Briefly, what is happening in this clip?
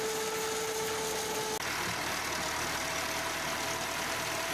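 Tractor-powered pumpkin seed harvesting machinery running with the tractor engine, a steady machine whine over the engine.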